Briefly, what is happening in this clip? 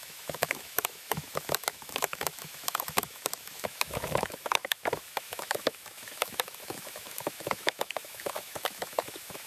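Heavy downpour on a flooded gravel driveway: steady rain with many close, sharp drop splashes, and rainwater running down a shallow channel.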